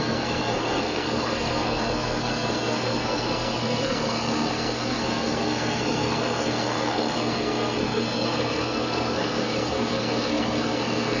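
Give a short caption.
Steady, unchanging hum of the home-made car wash system's motor-driven pump, feeding foam through a hose to a long-handled brush.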